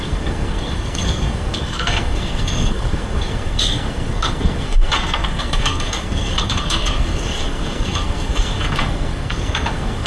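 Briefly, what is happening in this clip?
Scattered light clicks and taps of metal utensils and small pans being handled at a commercial kitchen griddle, over a steady low background rumble.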